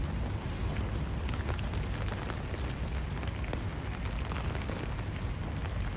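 Sleet falling steadily, a hiss with scattered close drops ticking and one sharper tick about three seconds in, over a low steady rumble.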